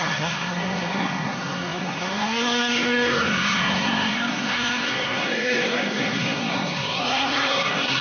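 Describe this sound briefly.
The NV .074 glow engine of a Hacker Funny model plane flying overhead.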